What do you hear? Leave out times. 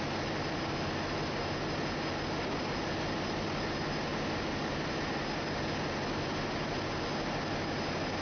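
Ship's engine-room machinery running: a loud, steady drone with several constant low hums and a thin high whine, unchanging throughout.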